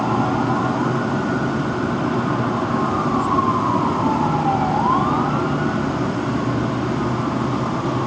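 Fire truck siren wailing: its pitch falls slowly, then sweeps back up about four and a half seconds in, over a steady low rumble.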